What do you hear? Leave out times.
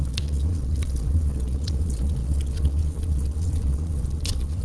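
Birch logs burning in a fireplace: a steady low rumble of flame under scattered sharp crackles and pops, with a few louder snaps among them.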